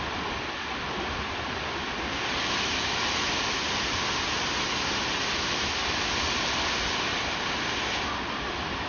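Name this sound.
waterfall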